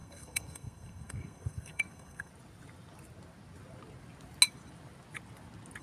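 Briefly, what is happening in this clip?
Spoon clinking and scraping against a bowl of bakso while eating, with quiet chewing.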